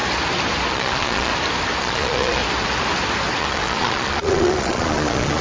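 Water pouring over a low dam weir and running over the rocks below it: a steady rushing noise. About four seconds in it changes abruptly to the rush of a river flowing over rocky rapids.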